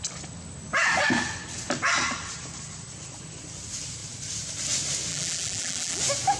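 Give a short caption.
Small spitz-type dog barking.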